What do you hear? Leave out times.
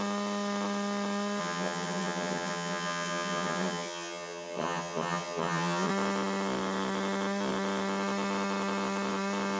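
Makita-badged two-stroke chainsaw, built on the Echo 281 design, revved to full throttle and held at high, steady revs, running strong.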